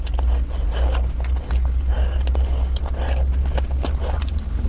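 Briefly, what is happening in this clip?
Close-miked eating sounds of soft cream cake and a doughnut: chewing, biting and wet mouth sounds, with many small clicks, over a steady low hum.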